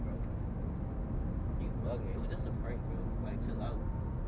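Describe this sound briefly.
Road and engine noise inside a moving car's cabin.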